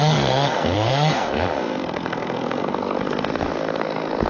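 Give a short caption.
Chainsaw running.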